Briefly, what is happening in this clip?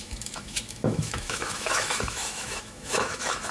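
Victorinox Ranger Swiss Army knife being handled, its metal blades and tools clicking and scraping as they are opened and closed.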